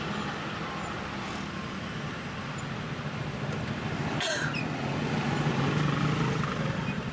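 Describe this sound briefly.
Traffic noise in a crawling jam: car and motorcycle engines idling and running at low speed close by, a steady low hum.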